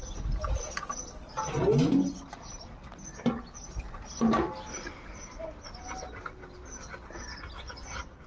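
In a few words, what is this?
dog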